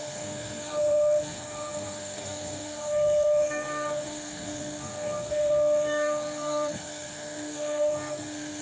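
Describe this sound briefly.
CNC router spindle running while its bit carves a wooden door panel: a steady high hiss with a humming cutting tone that swells and fades as the bit bites into the wood.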